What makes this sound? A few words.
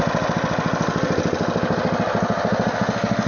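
pressure washer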